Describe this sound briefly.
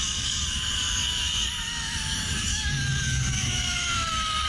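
Zipline trolley pulleys whirring along the steel cable, a high whine that slowly falls in pitch as the rider slows, over heavy wind noise on the microphone.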